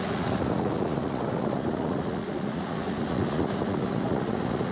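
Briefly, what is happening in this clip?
Tata Hitachi EX600 hydraulic excavator's diesel engine running steadily under load as it works its boom and bucket, a constant droning hum with a low steady note.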